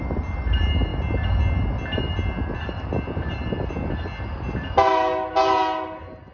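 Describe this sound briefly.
BNSF 1637, an EMD SD40-2 diesel locomotive, rumbling past close by as its air horn sounds several blasts.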